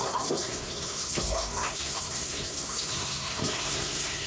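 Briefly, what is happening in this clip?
Water spraying from a handheld shower head and splashing over a baby being rinsed, a steady hiss with small irregular splashes.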